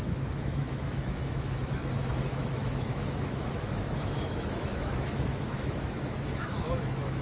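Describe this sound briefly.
Urban street ambience: a steady low mechanical hum over a constant wash of distant traffic noise.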